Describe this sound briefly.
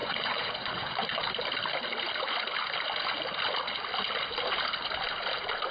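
A stream trickling: a steady faint rush of flowing water, dotted with many small splashes.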